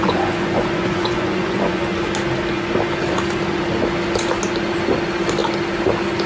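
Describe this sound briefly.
A man gulping water from a plastic bottle.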